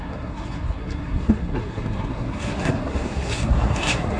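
A plastic bag crinkling as it is handled and opened, with a cluster of sharper crinkles about three to four seconds in, over a steady low background rumble.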